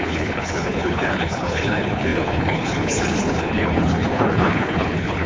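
An NH90 twin-turbine military helicopter flying, its rotor and engine noise a steady drone, with voices faintly in the background.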